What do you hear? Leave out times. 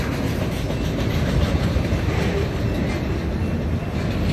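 Freight train cars rolling past, a steady rumble of steel wheels on rail with the clickety-clack of wheels crossing bolted rail joints.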